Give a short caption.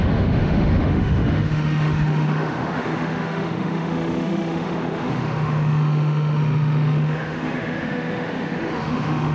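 World Dryer model XA hand dryer running.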